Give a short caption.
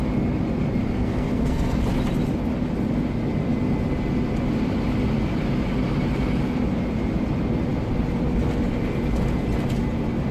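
Scania CN230UB bus heard from inside the saloon while under way: the diesel engine runs steadily over road noise, its note shifting slightly with speed.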